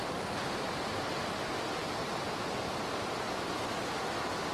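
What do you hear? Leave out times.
Ocean surf: waves breaking and washing up a sandy beach, a steady rushing hiss.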